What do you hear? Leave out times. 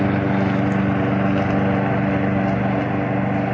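Robotic lawn mower's engine running steadily at constant speed as the mower drives itself on autopilot, getting slightly quieter as it moves away.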